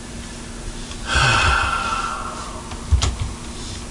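A man sighs once, a breathy exhale of under a second about one and a half seconds in. A single light click follows a little after three seconds, over a faint steady hum.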